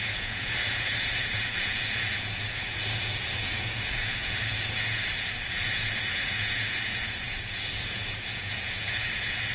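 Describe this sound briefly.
Skis carving down a groomed piste.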